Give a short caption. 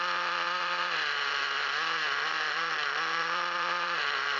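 Traxxas TRX 3.3 two-stroke nitro engine running steadily without load, its pitch wavering and stepping up and down several times.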